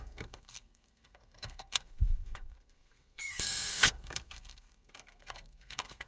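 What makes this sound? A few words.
air drill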